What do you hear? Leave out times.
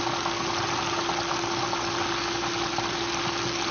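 Karaage chicken pieces deep-frying in hot oil: a steady, dense sizzle and crackle of bubbling oil, with a steady hum underneath.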